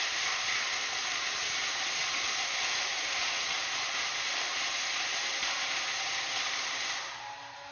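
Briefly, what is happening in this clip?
Three small stainless-steel electric masala grinders running together, grinding dried red chilli and turmeric: a loud, steady high-pitched whirring rush of motors and blades.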